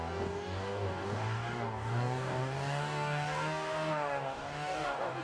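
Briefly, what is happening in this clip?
Off-road buggy engine revving hard under load.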